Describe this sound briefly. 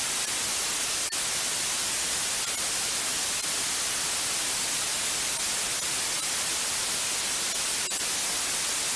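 Steady white noise: an even hiss, brightest in the high treble.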